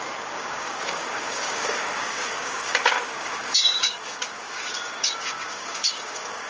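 A kitchen knife slicing strawberries on a plastic cutting board, with a few soft taps, then several sharp metallic clinks about three and a half seconds in and after, over a steady hiss of street noise.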